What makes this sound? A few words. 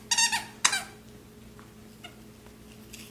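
squeaky toy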